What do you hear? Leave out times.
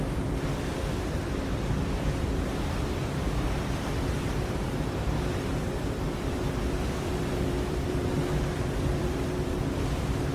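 Steady wash of water and wind with a low, even engine drone underneath: a harbour ferry under way.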